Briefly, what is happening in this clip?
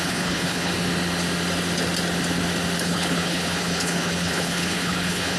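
Kobelco crawler excavator's diesel engine running at a steady speed, giving a constant, even drone.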